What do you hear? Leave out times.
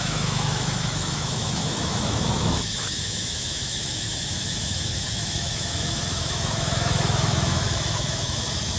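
Motorbikes passing one after another on a nearby road, each engine swelling and fading as it goes by, about four passes. Underneath, a steady high insect hiss.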